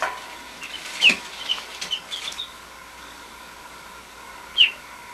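Duckling peeping: a scattering of short, high peeps, with two louder ones that slide downward in pitch about a second in and near the end. A light knock comes right at the start.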